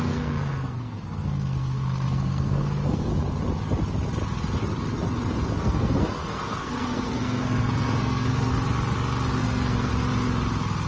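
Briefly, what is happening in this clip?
Mega truck's engine held at high revs while the truck sits bogged in deep mud on its giant tractor tyres.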